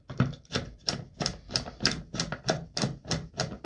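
Steady run of sharp clicks, about three a second, from the adjustment screw on an Umarex Gauntlet air rifle's plastic buttstock as it is turned by hand.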